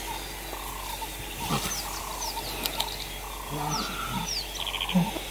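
Lion cubs growling as they play-fight: several short, low growls, the loudest about four and a half seconds in.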